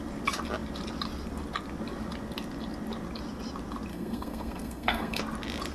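Close-up chewing of a mouthful of cherry crumb pie, with small scattered clicks as a metal fork cuts into the pie in its plastic container.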